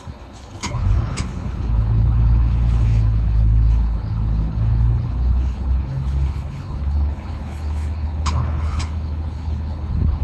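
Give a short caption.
Leafy greens being picked by hand.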